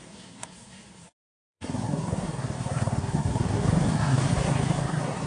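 A motor vehicle's engine running close by, swelling to its loudest about halfway through and fading toward the end, after a brief dropout in the sound about a second in.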